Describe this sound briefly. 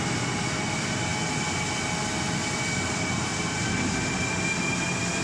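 Paper wax coating machine running.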